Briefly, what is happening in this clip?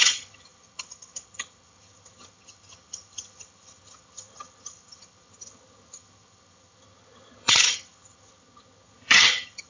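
Small metal parts of a Sargent pin-tumbler lock cylinder clicking and rattling as it is taken apart by hand, with parts set down on a plastic tray. A few separate sharp clicks come first.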